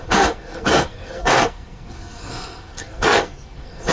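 A person blowing short, sharp puffs of breath into a sand-casting mold, clearing loose sand from the gear cavity: three quick puffs, a pause, then two more.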